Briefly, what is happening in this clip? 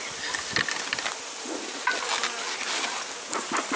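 Honeybees buzzing around an open hive, with single bees passing close in short buzzes among scattered light ticks.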